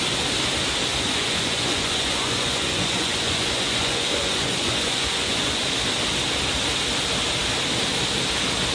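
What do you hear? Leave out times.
Waterfall pouring into a rock pool: a steady, unbroken rush of falling water that never changes in level.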